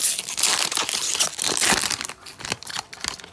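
A hockey trading-card pack's wrapper being torn open and crinkled by hand, a dense run of crackles that thins out near the end.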